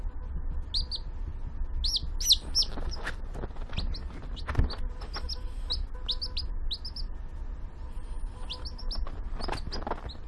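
Baby chicken chick peeping: a string of short, high chirps sliding in pitch at an irregular pace, with a brief lull before a few more near the end.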